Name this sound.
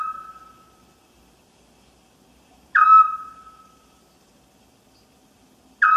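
owl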